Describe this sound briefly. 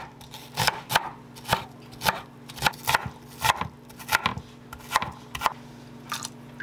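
Kitchen knife chopping on a wooden cutting board.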